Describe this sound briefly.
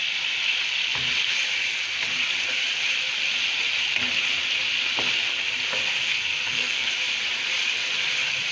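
Chicken and spice masala sizzling as it fries in a non-stick wok-style pan, stirred and scraped now and then with a wooden spatula.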